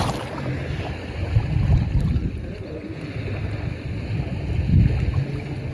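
Low, uneven wind rumble buffeting the microphone, over a faint steady wash of shallow water lapping at a grassy shoreline, with a brief hiss right at the start.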